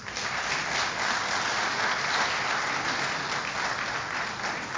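An audience applauding, starting all at once and dying away near the end.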